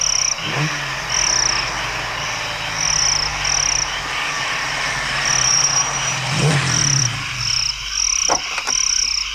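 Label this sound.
night chorus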